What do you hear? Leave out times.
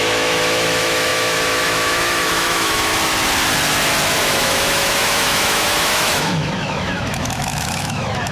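Supercharged pulling-truck engine at full throttle under load.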